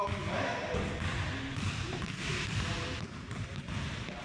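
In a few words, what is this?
basketball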